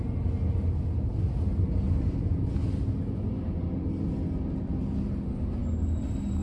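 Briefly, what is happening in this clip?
Alexander Dennis Enviro300 single-deck bus heard from inside while driving: a steady engine and drivetrain drone with road rumble. Its pitch dips.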